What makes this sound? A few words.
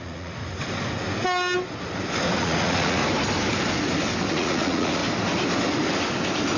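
train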